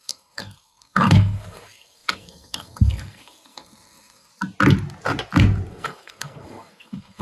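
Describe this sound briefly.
Packing material being pulled and torn off a new mountain bike's frame and rear wheel: irregular rustling and crinkling with sharp clicks, and a few thumps and knocks as the bike is handled.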